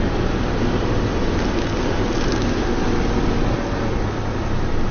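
Vehicle driving slowly along a rough grass trail: a steady, loud low rumble of engine and body noise picked up by a camera mounted outside the vehicle. It cuts off suddenly at the end.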